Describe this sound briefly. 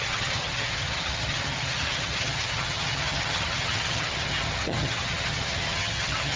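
Heavy rain falling steadily.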